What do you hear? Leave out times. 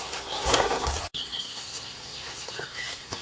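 Rural outdoor ambience: a steady high-pitched insect drone with scattered bird chirps, and a few brief rustles and knocks of handling.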